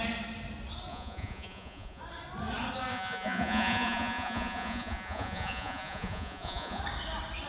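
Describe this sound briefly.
Basketball game sounds in a gym: a ball bouncing on the hardwood court and players calling out to one another, echoing in the large hall.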